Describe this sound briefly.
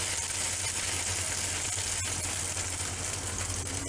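Grated-zucchini fritter batter sizzling in hot vegetable oil in a frying pan.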